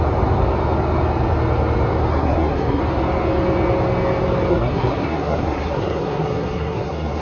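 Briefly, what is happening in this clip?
Amtrak passenger train in motion.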